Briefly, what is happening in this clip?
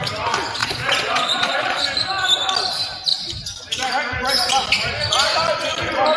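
Basketball dribbled on a hardwood gym floor, its bounces heard as dull thumps, under players and coaches calling out across the court.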